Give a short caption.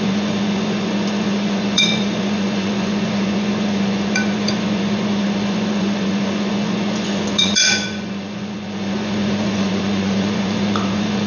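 Metal spoon and fork clinking against ceramic bowls and a plate while eating, in scattered sharp clinks.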